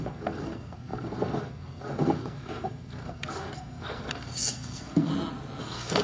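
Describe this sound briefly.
1/10-scale RC rock crawler with a brushed motor and geared drivetrain crawling slowly over wooden blocks: irregular scraping and knocking of its rubber tires and axles against the lumber, with faint mechanical whirring.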